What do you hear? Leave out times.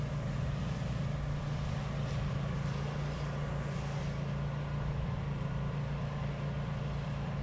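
Pressure washer running steadily, a constant engine hum under the hiss of the wand spraying a soap treatment onto a dome.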